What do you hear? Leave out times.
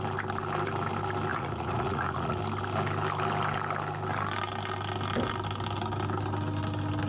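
Washing-machine water pump's small electric motor running with a steady hum, pumping soapy water through a hose with water rushing and splashing. It runs normally after its broken coil winding was repaired.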